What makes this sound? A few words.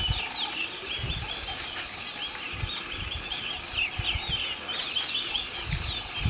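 cricket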